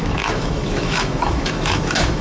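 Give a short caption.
Raw green onion (daepa) stalk being chewed close to the microphone.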